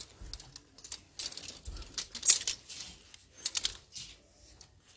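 Clear plastic clothes hangers with metal hooks clicking and scraping along a chrome clothing rack as garments are pushed aside one by one. A run of irregular light clicks, with a sharper click near the end.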